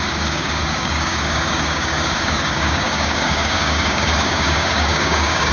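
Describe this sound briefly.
Compact tracked rice combine harvester running steadily while cutting and threshing ripe paddy.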